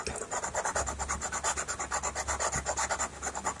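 Pastel pencil scratching on paper in quick, short, repeated shading strokes, several a second.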